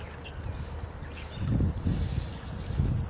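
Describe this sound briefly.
Water splashing and sloshing around a wading angler's legs as he plays a hooked trout, with a man's low murmurs and grunts now and then.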